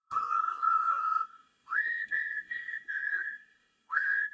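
A person whistling a short tune in three phrases: a long held note, then two phrases that each start with a quick upward slide into a held note, followed by a few shorter notes.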